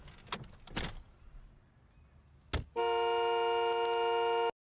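A few soft knocks, then a single sharp thump, then a car horn blaring steadily for nearly two seconds before it cuts off abruptly: the horn is pressed by the driver's head as he slumps onto the steering wheel.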